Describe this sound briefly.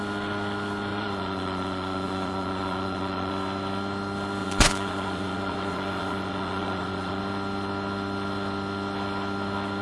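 Electric motor and propeller of a Swift II flying wing in cruise, heard through its tiny onboard electret microphone as a faint steady hum with several overtones.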